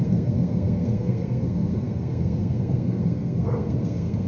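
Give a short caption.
Airbus A321 passenger cabin while taxiing: the steady low rumble of the jet engines at taxi power, with faint steady hums and a few light ticks and rattles now and then.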